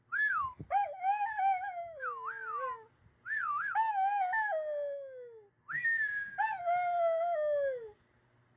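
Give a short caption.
Small white shaggy dog howling.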